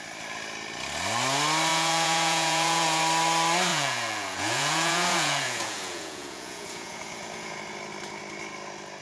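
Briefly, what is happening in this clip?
Stihl MS440 two-stroke chainsaw bucking felled hornbeam into logs. The engine holds full throttle through each cut, with quick revs up and down and quieter idling between cuts.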